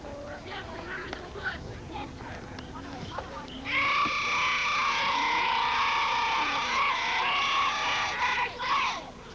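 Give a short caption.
Scattered distant shouts of children.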